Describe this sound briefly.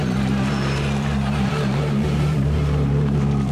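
Škoda Fabia R5 rally car's 1.6-litre turbocharged four-cylinder engine revving up and dropping again and again as it is flung through tight turns, with tyres squealing and skidding on the tarmac at times.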